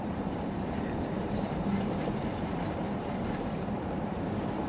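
Steady road and engine noise inside a moving car: an even rumble of tyres on asphalt with a faint low hum.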